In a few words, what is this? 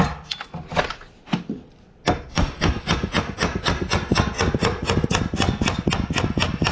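wood chopping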